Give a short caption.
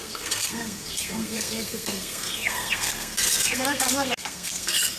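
A metal spatula stirs and scrapes chopped onions, green chillies and fresh curry leaves frying in oil in a large black wok, with a light sizzle and occasional sharp clinks of the spatula against the pan. Chickens cluck and chirp in the background.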